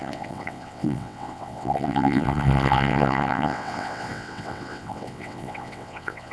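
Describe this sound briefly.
A scuba diver breathing through a regulator underwater.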